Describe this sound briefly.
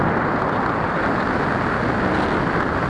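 Wind rushing loudly over a nose-mounted onboard camera on a ParkZone Radian RC glider in flight: a steady airflow hiss that swells and eases a little, with no motor whine, as the plane glides. Faint light ticks come through now and then.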